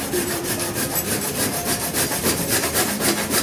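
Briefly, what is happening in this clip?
Hand pruning saw cutting through a jabuticaba branch in quick, regular back-and-forth strokes.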